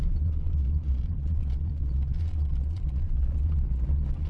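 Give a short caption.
Cabin noise of a Lada Samara creeping slowly downhill on a rough gravel track: a steady low rumble from the engine and tyres, with scattered faint clicks and rattles.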